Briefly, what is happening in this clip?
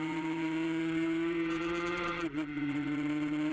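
Suzuki RG150 two-stroke single-cylinder race bike engine at high revs, heard from on board at speed. Its note sinks and climbs smoothly through the corners, with sudden jumps in pitch as gears are changed, over a steady rush of wind.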